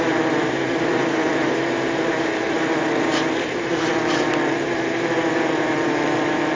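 Steady hum of a Carnica honeybee colony inside the hive, a low drone centred near 300 Hz with faint overtones, dipping slightly near the end. It is the sound of a colony in its working state, almost all the bees busy processing sugar syrup into winter stores.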